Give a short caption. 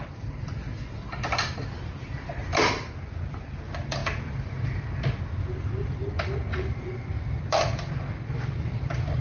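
Metal speaker-cabinet rigging brackets and fittings clanking and clicking as they are handled and fitted together: irregular sharp metal knocks, a few of them louder, over a steady low rumble.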